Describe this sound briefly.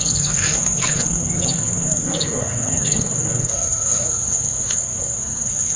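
Insects singing one steady, high-pitched note.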